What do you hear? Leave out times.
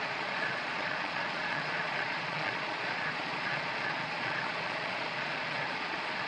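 Countertop electric blender motor running steadily, blending a milk and papaya mixture in its jar.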